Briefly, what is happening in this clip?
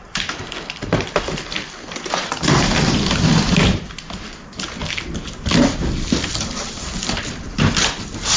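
Cardboard engine box being cut open by hand.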